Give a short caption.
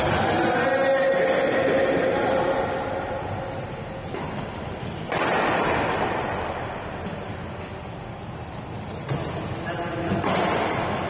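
Badminton rackets hitting a shuttlecock: several sharp cracks spaced irregularly through a rally, each echoing in the hall, with players' voices between them.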